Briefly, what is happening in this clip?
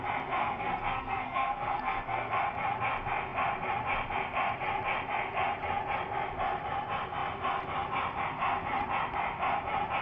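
Model train, an ES44AC locomotive pulling grain hoppers, running steadily along the track as heard from a camera riding on it: a continuous whirring, whining motor-and-wheel noise with rail clatter and a quick, even pulsing.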